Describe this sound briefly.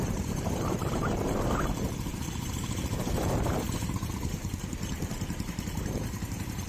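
Motorcycle running on the move through town traffic.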